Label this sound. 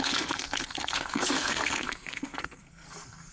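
water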